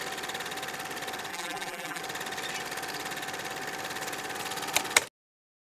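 Film projector running, a steady fast mechanical clatter with a steady high whine. It ends with two sharp clicks about four and a half seconds in, then cuts off suddenly.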